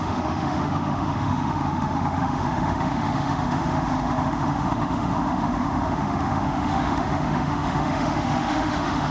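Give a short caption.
Vintage racing car engines running steadily at low revs.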